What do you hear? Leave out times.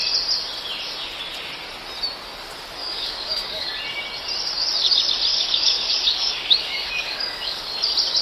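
A chorus of many small birds chirping and singing at once, rapid high chirps overlapping steadily throughout.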